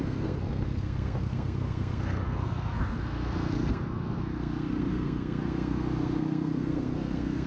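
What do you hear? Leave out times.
Small motorcycle's engine running at road speed, its note swelling and easing several times as the throttle opens and closes, under steady wind rush and road noise.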